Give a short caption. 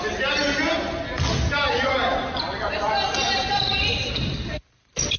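A basketball being dribbled on a hardwood gym floor during play, with indistinct voices of players and spectators echoing in the large gym.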